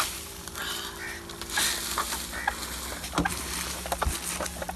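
Hand digging: a spade blade chopping and scraping into packed soil and silage waste, three main hits roughly a second and a half apart with smaller scrapes between, over a steady low hum.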